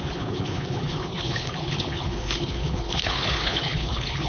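Water trickling at the shoreline, with a few small clicks as a clump of mussels is pulled from among broken oyster shells.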